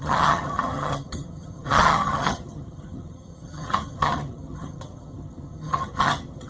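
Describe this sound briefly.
Acrylic Y-axis bed of a Prusa i3 Pro B 3D printer pushed by hand along its smooth rods.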